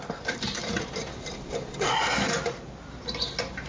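Light clicks and knocks of hands handling a rice cooker's opened base and metal parts, with a louder scraping, rustling burst about two seconds in.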